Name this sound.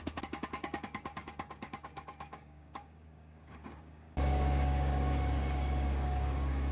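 mini track loader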